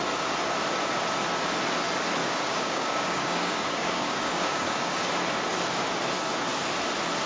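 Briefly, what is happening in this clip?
Steady, loud machine noise of a 5-gallon water-bottle bottling line with its robotic loader running.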